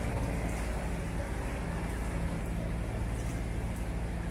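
A motor-sailer's inboard diesel engine running steadily at cruising speed inside a long canal tunnel, a low, even drone.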